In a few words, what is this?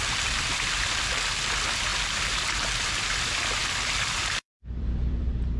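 fountain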